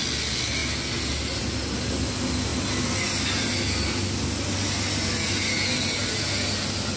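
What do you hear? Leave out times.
Angle grinder grinding a pipe weld, cleaning the weld path of a MAG-welded pipe joint. The grinding is continuous.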